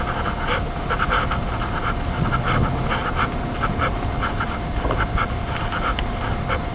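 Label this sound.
dog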